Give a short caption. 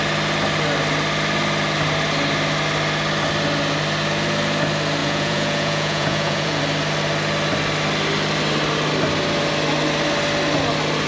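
Suzuki Kei's engine running steadily in gear, turning the bare front hub and brake disc with the wheel off, heard close to the hub as a continuous mechanical drone. The car is being run for a knocking that shows under braking load.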